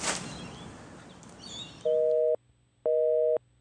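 Telephone busy signal: two half-second beeps of a steady two-tone chord, half a second apart, starting about two seconds in.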